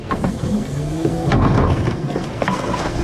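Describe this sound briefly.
Garbage truck engine running loudly.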